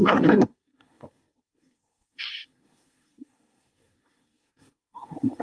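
A short, loud burst of a person's voice that is not words, lasting under a second at the start, then a brief breathy hiss about two seconds in. Between these the sound drops to dead silence, and voice sounds pick up again near the end.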